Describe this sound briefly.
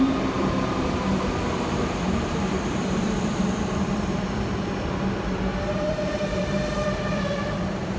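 Melbourne Metro suburban electric train running along the platform and slowing to a stop: a steady rumble of wheels on rail.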